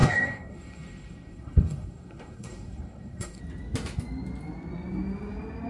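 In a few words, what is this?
metro train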